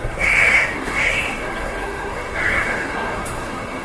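A crow cawing faintly three times, the first two calls close together and the third more than a second later; the first is the loudest.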